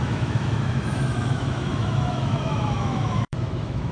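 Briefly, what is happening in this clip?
JR West Special Rapid electric train running past at high speed, a steady rumble of wheels and motors with whining tones that slowly fall in pitch.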